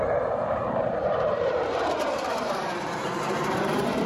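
Loud jet engine noise from two military jets flying past overhead in formation, with a sweeping change in tone as they go by.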